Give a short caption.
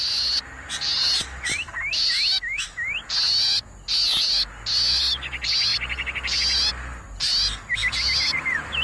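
Bird-trapping lure recording of noisy small songbirds.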